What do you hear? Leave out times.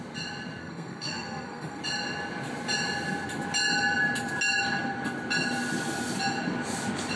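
NJ Transit commuter train with Comet coaches approaching and rolling in alongside the platform, growing steadily louder.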